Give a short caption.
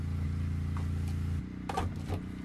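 Tools and a length of wood being set down and piled onto a sink.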